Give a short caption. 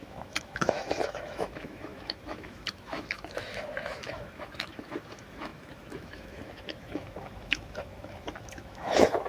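Close-miked eating sounds of rice and fish eaten by hand.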